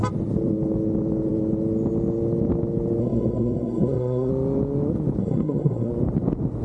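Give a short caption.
Kawasaki Ninja ZX-4RR's 399 cc inline-four engine running hard on the road. Its note climbs and falls back in pitch several times as the bike accelerates through the gears.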